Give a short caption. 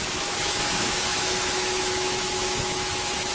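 Bacon strips sizzling in a hot stainless steel frying pan.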